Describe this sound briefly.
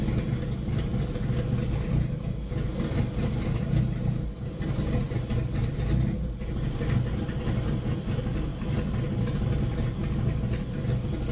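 Modified Chevrolet Opala's engine running loudly through its open exhaust at a lumpy idle.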